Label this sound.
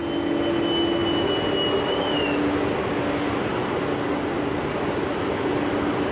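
jet engine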